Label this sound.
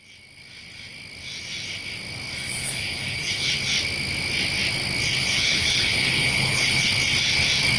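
frogs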